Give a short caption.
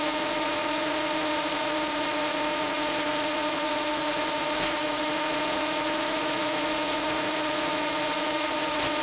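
Steady electric whine of the Bixler's brushless pusher motor over a constant rushing hiss.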